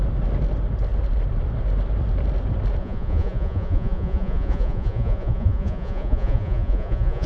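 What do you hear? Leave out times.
Wind buffeting the microphone and tyre rumble from a bicycle riding along a trail, with scattered sharp clicks and rattles.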